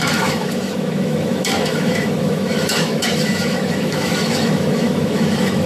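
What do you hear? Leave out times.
Utensils knocking and clinking against large steel stockpots as the food is stirred, in irregular sharp knocks over a steady low hum.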